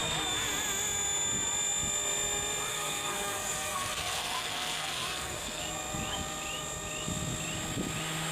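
Micro RC helicopter (Microheli S300C, three-blade head, 2627 brushless motor) flying overhead: a steady high whine of motor and rotors, its pitch wavering with throttle and loudest about one and a half seconds in.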